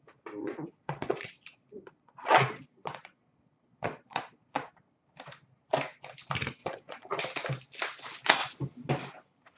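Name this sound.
card pack wrapper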